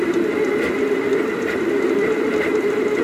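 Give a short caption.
Rostock delta 3D printer running as it prints: a steady whir from its motors, with a thin high tone and faint irregular ticks.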